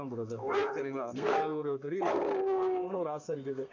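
American Akitas whining and crying in drawn-out, wavering calls, one cry held steady for about a second in the second half.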